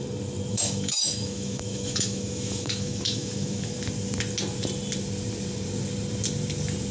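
Mustard seeds popping in hot mustard oil in an iron kadai: irregular sharp pops and crackles, a couple of louder ones about half a second in, then many small ones. The seeds are spluttering, the sign that the oil is hot enough for tempering.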